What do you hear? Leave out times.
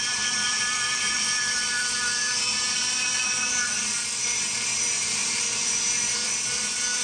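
Flex-shaft rotary grinder spinning a bit inside the exhaust port of an aluminium LS cylinder head, grinding the rough bumps out of the port.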